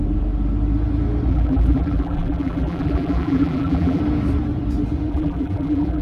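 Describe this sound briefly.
Inside a Scania OmniCity single-deck bus under way: the rear-mounted diesel engine's steady drone and whine with road rumble.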